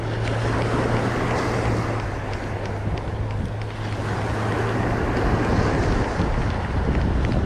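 Wind buffeting the microphone over breaking surf, with a steady low hum and faint ticks from a Penn Battle spinning reel being cranked to reel the line in for a bait check.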